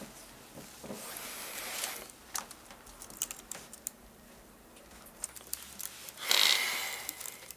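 Typing on a MacBook laptop keyboard: a run of quiet, irregular key clicks. About two thirds of the way through there is one short rush of noise, louder than the clicks.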